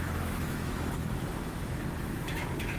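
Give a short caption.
Street traffic.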